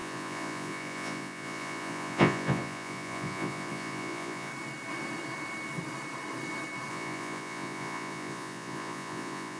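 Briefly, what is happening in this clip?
Electric stand mixer running steadily, its whisk beating Italian meringue while it cools.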